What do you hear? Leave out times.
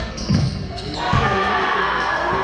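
Basketball bouncing on a hardwood gym floor a few times during play, with shouting voices of players and spectators echoing in the large gym.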